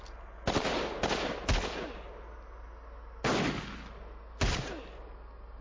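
About five revolver shots, each a sharp crack with a ringing tail, coming at uneven intervals over a steady low hum.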